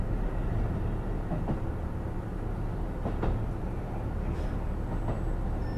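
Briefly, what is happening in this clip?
KiHa 75 diesel railcar running along the line, heard from inside the car: a steady low drone of engine and wheels on rail.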